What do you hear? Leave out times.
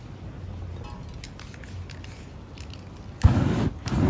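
A run of crackly scratches as fingertips drag through wet spray paint on the board.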